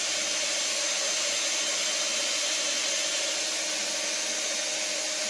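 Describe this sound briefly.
Small electric stand mixer running at a steady speed, mixing bagel dough; its motor gives an even hum and whir throughout.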